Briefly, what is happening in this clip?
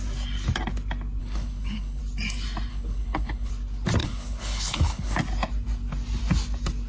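Flathead screwdriver prying and scraping at a plastic push-pin rivet under a car's lower dash panel: small clicks throughout.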